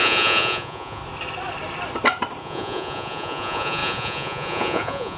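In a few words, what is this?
wood lathe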